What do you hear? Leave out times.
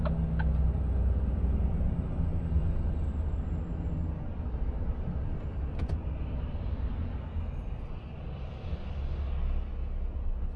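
Cab interior of a Volvo FH Aero truck on the move on a wet road: steady low engine and road rumble with tyre noise.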